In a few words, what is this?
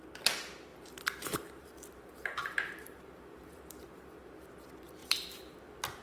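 slime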